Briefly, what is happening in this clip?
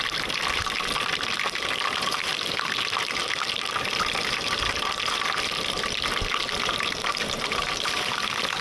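Seasoned chunks of bass frying in hot oil in a stainless steel pan, a dense, steady sizzle and crackle. It starts suddenly as the first piece goes into the oil.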